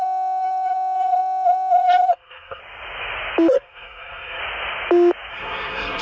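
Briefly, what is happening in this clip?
Fire dispatch two-tone page heard over a radio scanner.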